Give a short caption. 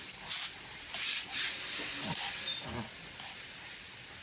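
Black Pomeranian making a few short, low, falling vocal sounds, with scattered small clicks and a steady high hiss behind.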